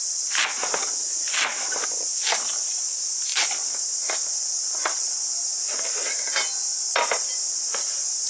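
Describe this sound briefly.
Cleaver chopping green onions on a wooden cutting board.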